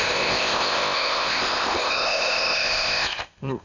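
Flex Turbo cordless hammer drill running in drill mode at speed two with turbo on, boring a 3/4-inch twist bit into a wooden beam. A steady motor whine under load with chattering cutting noise, which cuts off suddenly a little after three seconds in.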